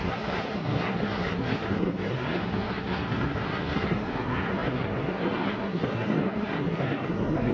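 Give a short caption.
Jet aircraft engines running loud and steady.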